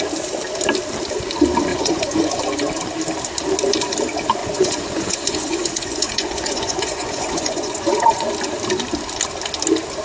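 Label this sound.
bubbling water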